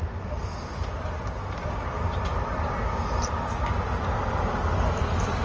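Steady low rumble of street traffic and city background noise, with a few faint clicks.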